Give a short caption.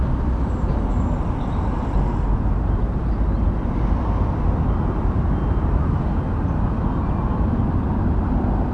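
Steady low rumble of heavy demolition-site machinery heard from a distance, with faint scattered higher clinks.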